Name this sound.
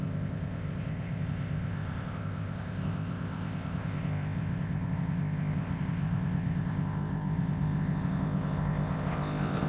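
lawn mower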